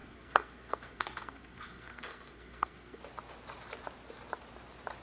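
Light, irregular clicks and taps of an EPP foam flying wing and its plastic parts being handled and fitted together.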